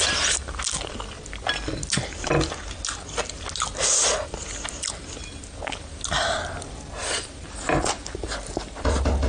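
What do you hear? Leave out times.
Close-miked chewing and slurping of stir-fried chow mein noodles, with many short, sharp wet mouth clicks and smacks.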